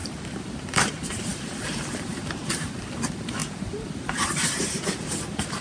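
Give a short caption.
A cardboard wand box being opened.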